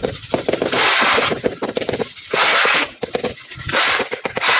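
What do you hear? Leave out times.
A large ceramic wall tile being bedded into tile adhesive.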